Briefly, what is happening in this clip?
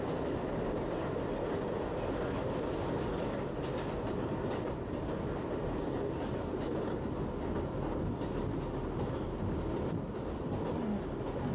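A 7 train subway car pulling away and picking up speed on the elevated line.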